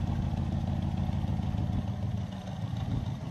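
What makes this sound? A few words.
car engine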